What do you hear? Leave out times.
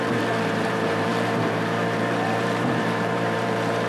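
Motorboat engine running steadily.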